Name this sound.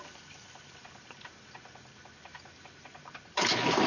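washing machine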